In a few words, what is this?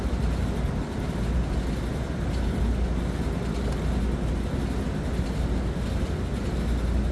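electrical panel work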